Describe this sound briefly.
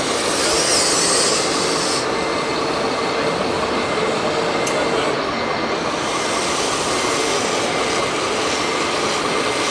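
Steady mechanical running noise with a faint whine from radio-controlled model trucks and construction machines with electric drives and hydraulics.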